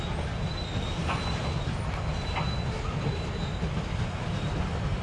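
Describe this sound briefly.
Steady heavy rumble of a rail car rolling along the track, heard from aboard, with scattered clicks from the wheels.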